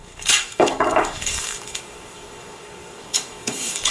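Duct tape handled on a wooden tabletop: a sharp tap about half a second in, a short rasp of tape peeling off the roll, then a few light taps near the end as the new strip is pressed down beside the first one.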